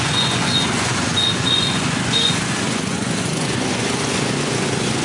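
A small engine running steadily close by, with a few short high chirps over it in the first half.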